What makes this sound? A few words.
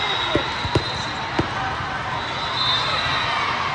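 volleyball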